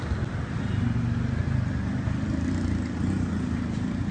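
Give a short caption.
Road traffic.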